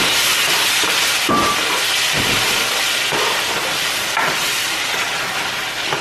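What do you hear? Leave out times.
Rice frying in a pan with blended tomato and onion just poured in, sizzling steadily and fading gradually as it is stirred.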